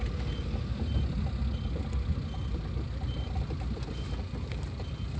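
Vehicle engine and road rumble heard from inside the cab while driving, steady and low, with a faint short high-pitched beep repeating about every three quarters of a second.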